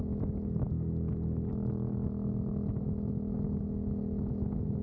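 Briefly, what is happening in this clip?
Yamaha R7's parallel-twin engine running under way on the road, with wind rushing over the microphone.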